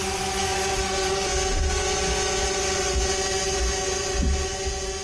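Small quadcopter drone hovering just after takeoff, its propellers giving a steady buzzing hum at one pitch. There are a few low thumps about one and a half, two and a half and four seconds in, and the hum grows fainter near the end.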